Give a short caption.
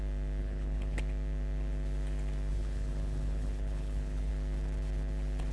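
Steady electrical mains hum with a ladder of higher overtones, and a few faint, scattered computer keyboard key clicks as commands are typed.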